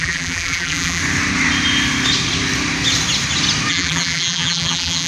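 Birds calling in the trees over steady outdoor background noise. From about halfway through, rapid high chattering calls repeat densely.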